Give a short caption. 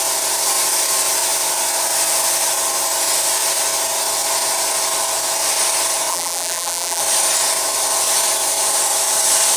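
Airbrush spraying paint with a steady hiss of air, over the steady hum of the air compressor that feeds it.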